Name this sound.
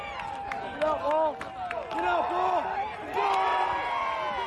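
crowd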